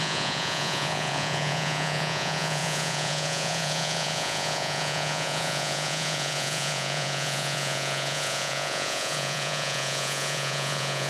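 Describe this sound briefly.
John Deere 4020 tractor's six-cylinder engine running loud and steady at full throttle as it pulls a weight sled down the track.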